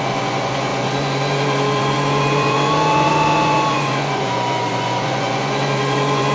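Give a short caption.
Datsun Stanza's engine held at high revs in a stationary burnout, its rear wheels spinning. The revs hold steady, with three brief swells.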